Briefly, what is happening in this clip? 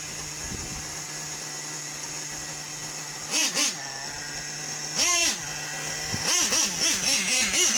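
Nitro RC monster truck's small glow-fuel engine idling with a steady buzz, blipped again and again into short high-pitched revs that rise and fall.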